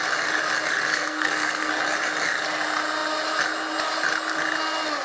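Electric hand mixer running steadily, its beaters whirring through a thick cream cheese filling in a glass bowl. The motor's hum dips in pitch briefly near the end.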